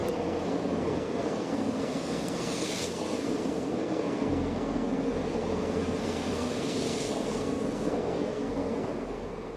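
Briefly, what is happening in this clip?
Train running on the rails.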